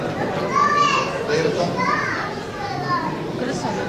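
Children's voices talking, with no clear words.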